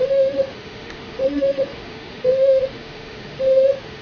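A bird cooing: four short, low, even-pitched calls about a second apart.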